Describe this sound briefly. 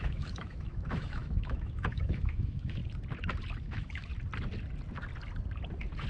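Small waves slapping and lapping against a kayak's hull in irregular splashes, over a steady rumble of wind on the microphone.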